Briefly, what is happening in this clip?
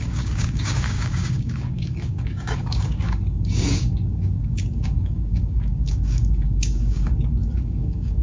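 Close-up chewing and crunching of raw carrot sticks: repeated crisp crunches and wet mouth clicks over a steady low hum.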